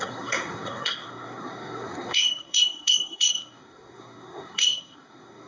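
African grey parrot making sharp, ringing pings like a glass being tapped: a couple of soft ones, then four loud ones in quick succession about three a second, and a last one a second or so later.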